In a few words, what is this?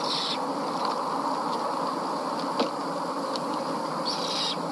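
owl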